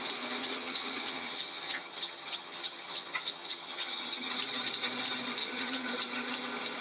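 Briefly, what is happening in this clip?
Pillar drill boring a hole through a thick steel plate: the motor runs steadily while the bit cuts, with a fine rapid rattle of metal chips.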